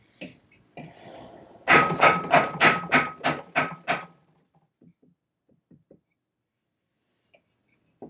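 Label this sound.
mallet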